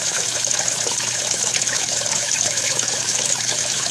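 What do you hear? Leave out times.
Steady trickle of running water: an even, continuous splashing hiss.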